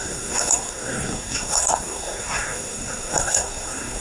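Computer mouse button clicking: three quick groups of two or three sharp clicks each, as points of a polygonal lasso selection are placed in Photoshop. A faint steady high whine sits behind them.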